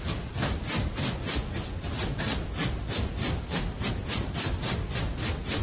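Paintbrush working acrylic paint in short, even strokes, about three a second, faint and scratchy.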